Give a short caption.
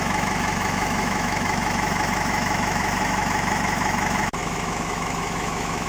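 Ford 5000 farm tractor's engine idling steadily.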